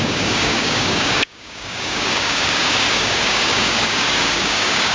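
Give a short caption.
Steady heavy rain falling on tree leaves, with low rumbling swells a few times.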